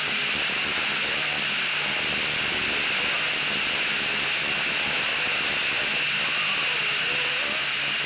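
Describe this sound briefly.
Blade 180 QX micro quadcopter's motors and propellers whining steadily, close up as picked up by its onboard camera, with the pitch wavering slightly as it flies.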